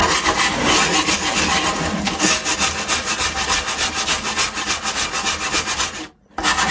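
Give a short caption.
Flat blade of a hand scraper scraping flaking paint and corrosion off the metal lid of a WWII German machine-gun ammunition box, in fast back-and-forth strokes: the stripping stage before putty and paint.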